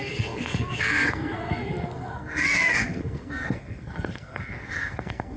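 Crow cawing twice, loudly, about a half and two and a half seconds in, with a few sharp pops and crackles from a wood and coconut-husk fire burning under a pot.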